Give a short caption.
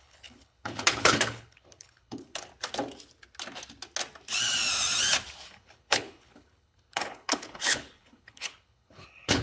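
Hands and tools working on the plastic parts around the battery and fuse box.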